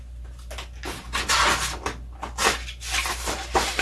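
Soft rustling of paper as a picture book's page is turned, in several short brushes.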